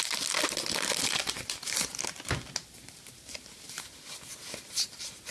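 Foil wrapper of a Pokémon TCG booster pack crinkling as it is opened and peeled back from the cards, for about the first two and a half seconds. After that it goes much quieter, with a few faint clicks as the cards are handled.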